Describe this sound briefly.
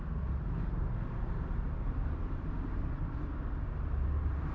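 Road noise of a car driving on a highway: a steady low rumble with tyre hiss, and other vehicles swishing past now and then.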